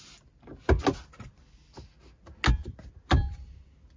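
Centre-console armrest lid of a car being worked by hand: a pair of latch clicks about a second in, then two sharper knocks near the end as the lid is shut.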